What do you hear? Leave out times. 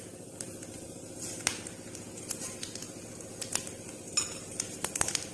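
Mustard, cumin and fennel seeds sputtering in hot mustard oil in a wok.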